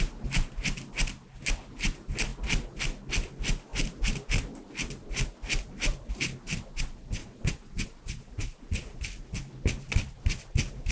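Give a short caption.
Wooden eyebrow pencil drawing across the camera lens in quick short strokes.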